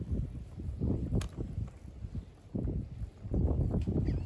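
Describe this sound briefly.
Strong wind buffeting the microphone in gusts, a low rumbling rush that rises and falls throughout.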